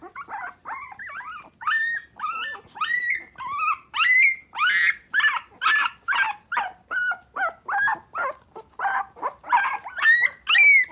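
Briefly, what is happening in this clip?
Three-week-old miniature pinscher puppies whining and yipping in quick, high-pitched squeaks, several calling over one another.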